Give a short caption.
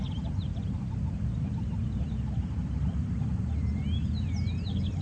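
Outdoor wildlife ambience: scattered bird chirps and, a few times, short trains of rapid even pulses from a calling animal. Underneath are a steady low rumble and a thin, steady high-pitched whine.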